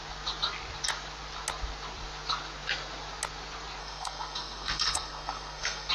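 Single clicks from a computer mouse and keyboard, roughly one every half second to second, with a quick cluster of clicks near the end, over a faint steady hum.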